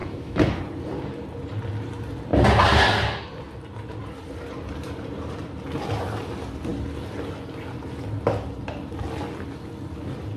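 Chopped spinach dropped into a steel pot of frying tomato and pepper base, with a loud burst of sizzling hiss about two and a half seconds in. A wooden spoon then stirs the greens into the frying stew, knocking now and then against the pot.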